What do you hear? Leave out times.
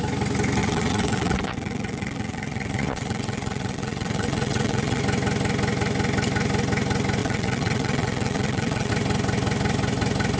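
Isuzu C240 four-cylinder diesel engine idling steadily.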